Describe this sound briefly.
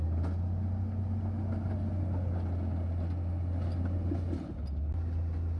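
Heavy diesel construction machinery running, a deep engine drone that rises and falls in steps with the load, with a few metallic clanks.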